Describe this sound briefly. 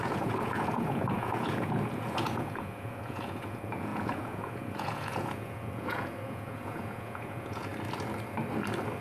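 Stirring a steel pan of thickened, boiling sugar syrup with a ladle: scattered soft clicks, taps and short scrapes of the ladle against the pan, mixed with small pops from the bubbling syrup.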